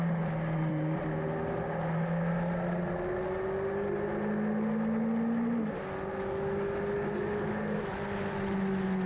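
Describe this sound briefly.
Yamaha XJ900N inline-four motorcycle engine running hard, its note rising and falling with the throttle.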